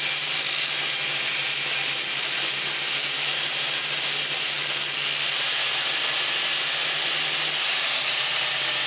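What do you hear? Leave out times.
Angle grinder grinding down a weld bead on a steel motorcycle frame, running steadily.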